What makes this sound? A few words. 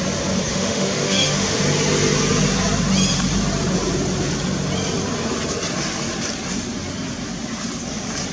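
engine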